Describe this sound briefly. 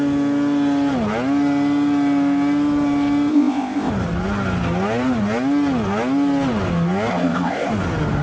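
2024 Polaris 9R snowmobile's two-stroke engine working hard on a steep climb in deep snow. The note holds steady for stretches and keeps dipping briefly and coming back as the throttle is chopped and reapplied.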